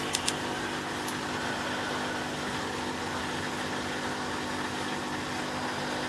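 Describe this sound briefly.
A steady machine hum holding a few steady low pitches.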